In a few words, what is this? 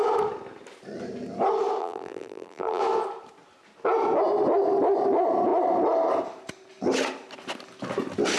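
dog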